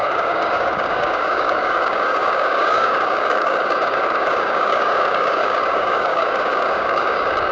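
An RC monster truck driving at speed, heard from its onboard camera: the steady running noise of its motor and drivetrain over rumble from the tyres on gravel and grass.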